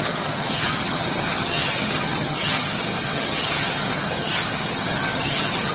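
A paddle-wheel steamer's steam engine running below full speed: a steady mechanical running noise with a rhythmic swish that repeats roughly twice a second.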